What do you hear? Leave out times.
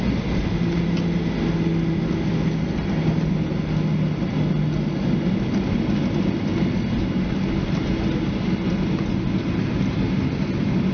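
Cabin noise inside a Boeing 737-800 just after landing: a steady low rumble from its CFM56 jet engines and the wheels rolling on the pavement as it slows and taxis.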